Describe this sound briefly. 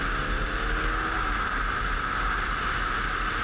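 Wind rushing over a bike-mounted GoPro at track speed, over the single-cylinder engine of a KTM 390 Duke.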